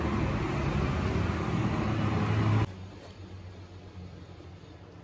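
Steady loud motor noise with a low hum, cutting off abruptly about three seconds in. Quiet room sound follows, with a single faint click near the end.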